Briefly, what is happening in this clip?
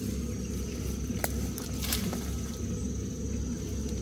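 Insect trilling steadily at a high pitch over a low, even rumble.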